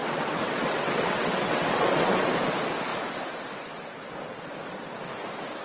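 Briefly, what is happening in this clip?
Sea waves crashing into a sea cave.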